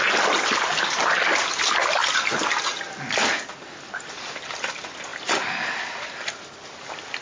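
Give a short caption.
Raw beef omasum tripe being scrubbed and squeezed by hand in a basin of water.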